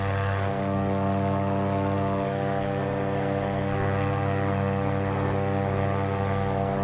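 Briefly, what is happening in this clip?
Paramotor engine and propeller running steadily in flight.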